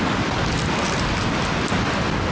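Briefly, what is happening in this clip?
Charred campfire logs clunking and knocking as they are moved on the coals.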